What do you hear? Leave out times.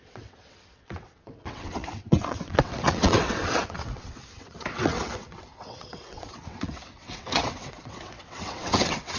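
Utility knife hacking and sawing through a large cardboard box: rough scraping stretches of blade tearing corrugated cardboard, broken up by sharp clicks and knocks against the box.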